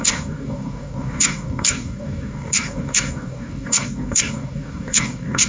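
Typing on a smartphone's on-screen keyboard: short, sharp taps in pairs, about one pair every second, ten clicks in all, over a faint low hum.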